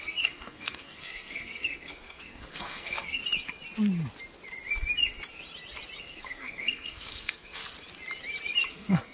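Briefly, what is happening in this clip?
Outdoor insect ambience: a steady high-pitched insect drone.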